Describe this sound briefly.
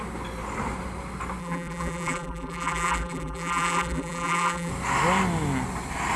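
Diesel engines of a heavily loaded multi-axle truck and a JCB excavator labour as the excavator pushes the stuck truck up a steep dirt slope.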